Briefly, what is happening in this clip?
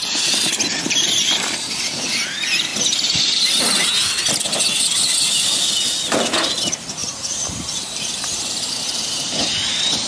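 Electric radio-controlled Clod Buster monster trucks racing on grass, their motors and gearboxes giving a high-pitched whine that rises and falls with the throttle. A few short knocks are mixed in as the trucks bounce and land.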